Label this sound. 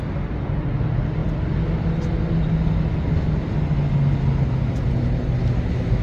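vehicle engine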